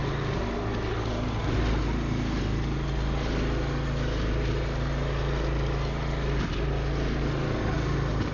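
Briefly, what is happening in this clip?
Walk-behind brush mower's small engine running steadily under load as the deck chops through thick weeds and brush.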